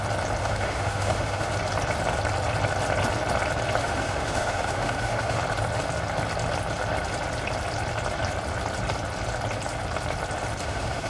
Sound effects > Objects / House appliances
Sizzling food 02
Kitchen cooking sound recorded in stereo.
Kitchen, Cooking, Food, Household